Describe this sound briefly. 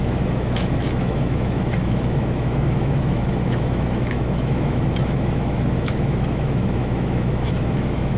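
Steady low background hum, dotted with scattered faint clicks and crunches of fried chicken being bitten and chewed.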